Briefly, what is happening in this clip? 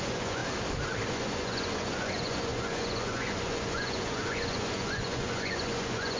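Outdoor evening ambience.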